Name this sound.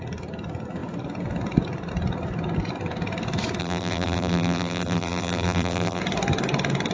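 engine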